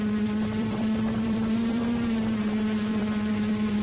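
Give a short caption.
Multirotor drone's electric motors and propellers, heard from its own onboard camera, whining steadily at one pitch.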